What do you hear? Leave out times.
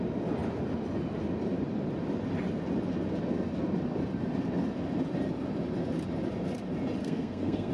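A freight train of open-top hopper cars rolling steadily past.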